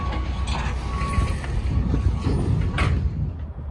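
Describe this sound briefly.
Steady low rumble of idling trucks with faint, intermittent short beeps.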